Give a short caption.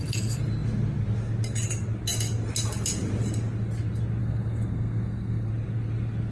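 Wire-mesh strainer clinking and tapping against a ceramic plate as shrimp and squid are tipped out.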